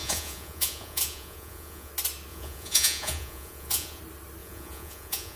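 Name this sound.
metal clinks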